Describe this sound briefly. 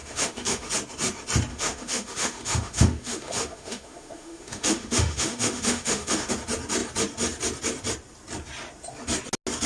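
Raw beetroot being grated by hand on a metal box grater onto a wooden cutting board.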